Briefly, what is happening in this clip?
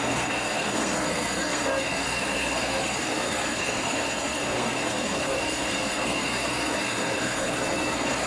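Air die grinder running at high speed, its small grinding stone held against the edge of a steel mower blade: a steady, high-pitched whine and grinding squeal.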